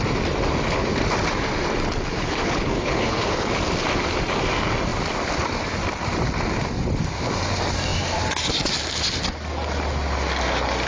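Wind rushing and buffeting over the microphone of a handheld camera carried by a skier going fast downhill, with a brief harsher hiss about eight and a half seconds in.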